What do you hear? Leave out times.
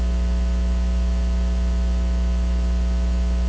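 Steady electrical mains hum: a low, unchanging buzz with several fainter higher tones stacked above it.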